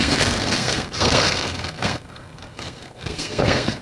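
Thin plastic packaging bag crinkling and rustling as it is pulled off a cardboard shoebox, in bursts over the first two seconds, with a fainter rustle near the end.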